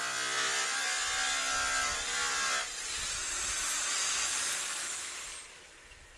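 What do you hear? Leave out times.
Handheld electric rotary polisher running at speed while buffing bare aluminium trailer panels, a steady whine that wavers a little in pitch.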